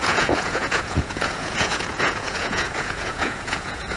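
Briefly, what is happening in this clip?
Footsteps crunching and rustling along a trail.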